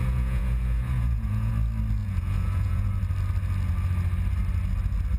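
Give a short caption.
Kawasaki Teryx side-by-side's V-twin engine running under load over sand dunes.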